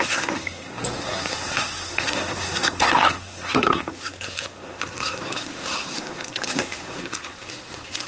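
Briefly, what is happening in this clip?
Water splashing and trickling as a plastic bucket is emptied and refilled from a garden hose, with scattered knocks and clicks of the bucket and hose being handled.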